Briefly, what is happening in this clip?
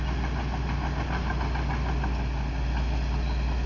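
Caterpillar D4H crawler dozer's four-cylinder diesel engine running steadily under working load as the dozer moves and pushes soil.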